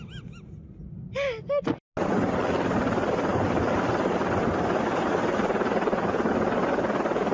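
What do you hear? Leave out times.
Small helicopter running on a ship's helideck.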